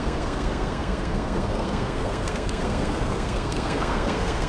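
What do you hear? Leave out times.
Steady rushing of a fast river current, with a low rumble of wind on the microphone.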